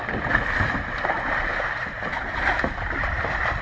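Paddles splashing and water sloshing around small round plastic Corcl boats as several people paddle them, in scattered irregular strokes over a steady hiss.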